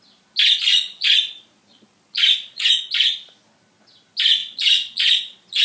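Budgerigar calling: loud, sharp chirps in quick runs, three near the start, three in the middle and five near the end, about a dozen in all.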